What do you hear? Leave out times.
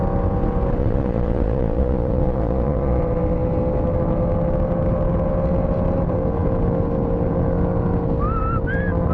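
Kawasaki Ninja H2's supercharged inline-four running at a steady freeway cruise under heavy wind and road noise.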